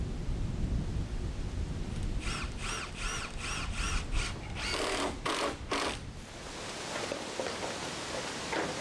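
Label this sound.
wind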